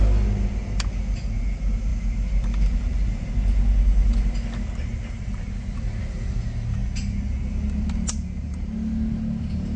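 A few sharp clicks of plastic wiring connectors being pushed in and latched on a steering-column clock spring (spiral cable), the loudest late on, over a steady low rumble.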